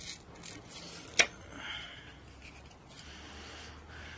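Paper target sheet being peeled off a wooden board and handled, rustling softly, with one sharp click about one and a half seconds in.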